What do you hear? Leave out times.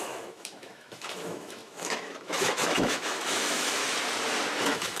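A large cardboard box being handled as a bubble-wrapped solar panel is worked out of it.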